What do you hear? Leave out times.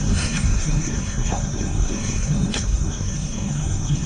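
Steady, unbroken high-pitched insect chorus.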